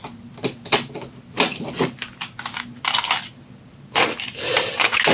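Hard plastic parts of a toy dart blaster being handled and fitted into the shell by hand: a string of small clicks, taps and scrapes, with a louder scraping clatter about four and a half seconds in.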